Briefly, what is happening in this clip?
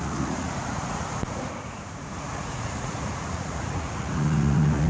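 Road traffic.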